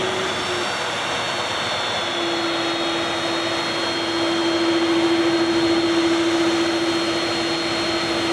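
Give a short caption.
Airbus A300-600R's turbofan engines at taxi power: a steady jet rush with a high whine and a lower hum.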